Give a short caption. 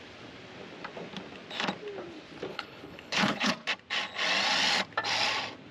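Light metallic clicks of a Torx bit being fitted.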